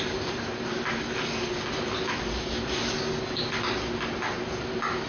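A scatter of short, wet clicks and smacks from paste-covered hands working at an open mouth, more frequent in the second half, over a steady low hum.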